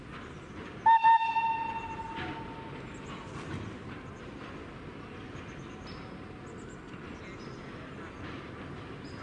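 Thomas the Tank Engine replica locomotive's whistle giving two quick toots about half a second in, the note trailing off over the next second. After that, the steady low rumble of the approaching train.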